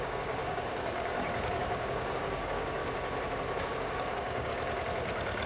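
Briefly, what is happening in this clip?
Farmall Super C tractor's four-cylinder engine running steadily as the tractor drags loose dirt to level it.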